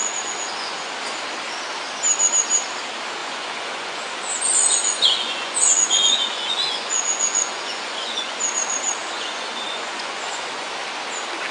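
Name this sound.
bird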